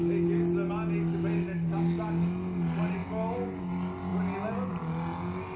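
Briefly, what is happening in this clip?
Off-road 4x4's engine revving hard and held at high revs as it works through a mud section.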